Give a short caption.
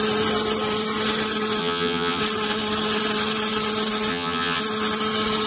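MIG/MAG welding arc from an automatic pulley circular-seam welding machine, a steady hiss and crackle as the wire-fed torch welds the inner circular seam, with a steady hum underneath.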